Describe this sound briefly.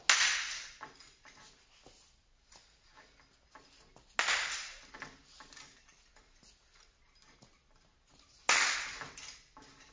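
A polypropylene broadsword striking a hanging wooden ball, nine sharp knocks each trailing off in the hall's echo.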